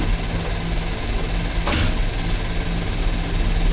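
Handling noise from a roll of kinesiology tape being picked up and turned in the hand, with a faint click and then a soft knock about two seconds in, over a steady low hum.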